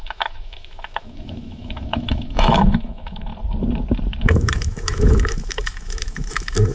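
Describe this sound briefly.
Muffled underwater sound from a camera in its waterproof housing: irregular low thumps and water swishes as a freediver swims and handles his speargun and torch, with a few sharper knocks.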